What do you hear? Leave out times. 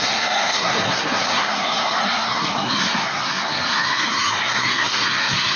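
Fighter jet engines running at high power as the jets make low passes, a continuous loud rushing noise.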